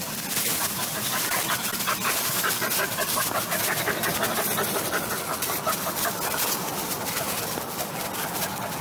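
A dog panting quickly and faintly, a steady run of short breaths that fades out near the end.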